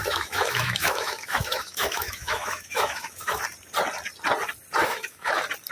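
Rhythmic footfalls of students marching in drill, settling into a steady beat of about two steps a second from about one and a half seconds in.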